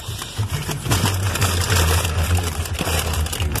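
Paper takeout bag crinkling and rustling as it is handled, over a low steady rumble in the car.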